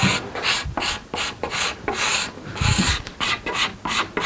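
Hand scraper drawn in quick, repeated strokes along a wooden door stile, scraping off burn marks; about three rasping strokes a second.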